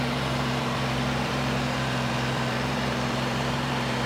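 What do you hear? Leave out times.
Tractor engine running at a steady speed.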